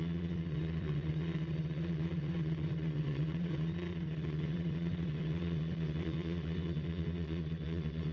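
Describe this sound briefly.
A quadcopter's motors and propellers buzz steadily in flight, heard close up from a camera on board.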